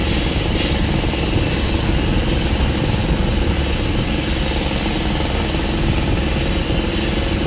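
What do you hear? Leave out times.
Heavy construction machinery with diesel engines running steadily, a continuous mechanical din with a low hum underneath.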